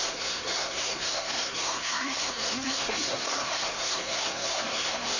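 Handsaw cutting through a wooden plank in steady back-and-forth strokes, about three strokes a second.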